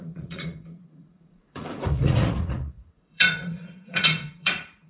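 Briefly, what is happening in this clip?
Steel linkage arms and the threaded lift screw of a Black Boar manual implement lift knocking together as they are fitted by hand.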